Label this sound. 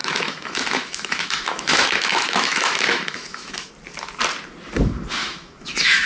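plastic bag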